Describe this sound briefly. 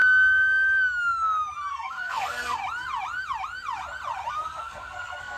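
Emergency vehicle sirens passing, switching between a slow rising-and-falling wail and a fast yelp.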